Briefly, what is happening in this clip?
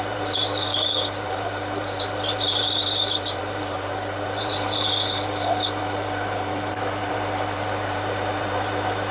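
Metal lathe running with a steady motor hum while the turning tool takes a light finishing cut along a brass bar.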